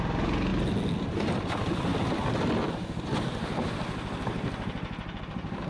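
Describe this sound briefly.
Snowmobile engine running under way with a steady drone.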